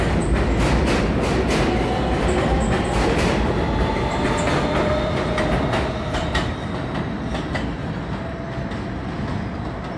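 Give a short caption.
New York City subway train passing and pulling away.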